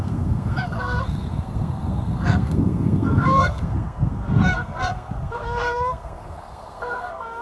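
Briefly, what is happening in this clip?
A flock of Canada geese honking in flight: many short, repeated honks from several birds, often overlapping, continuing throughout.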